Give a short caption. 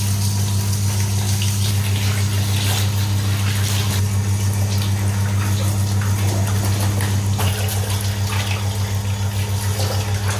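Water running from a hose into a plastic basin and over a wet puppy's coat, splashing steadily. A steady low hum sounds under the water throughout.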